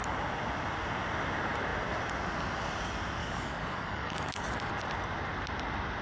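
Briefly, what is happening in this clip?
Steady roar of distant road traffic, swelling slightly now and then.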